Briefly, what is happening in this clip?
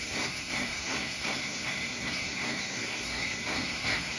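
Cordless drill-driver running steadily under load, driving a screw through plastic J-channel into the wall.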